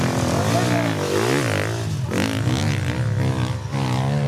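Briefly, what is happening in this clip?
ATV engine running at high revs as the quad climbs a steep sand dune.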